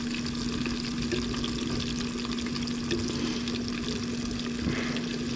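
Crumbed fish pieces frying in hot sunflower oil and butter in a pan: a steady sizzle with small crackles over a steady low hum. There is one soft knock about four and a half seconds in.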